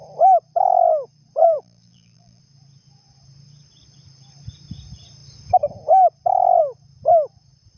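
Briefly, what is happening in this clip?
Spotted dove cooing.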